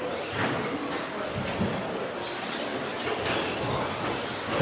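Several 1/10-scale 2WD electric RC racing trucks with 10.5-turn brushless motors running around the track. Motors are whining and tyres are scrubbing, with a few short knocks along the way.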